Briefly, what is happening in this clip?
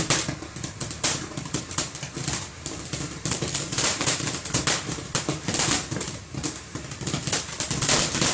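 TNT Fireworks 'Wild Blue' ground fountain spraying sparks with dense, rapid crackling that comes in surges.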